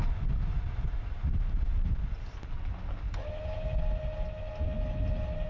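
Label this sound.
tongue jack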